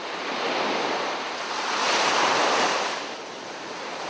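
Ocean waves washing onto a shore, a noisy rush that swells twice, the second time louder, about two seconds in, then eases off.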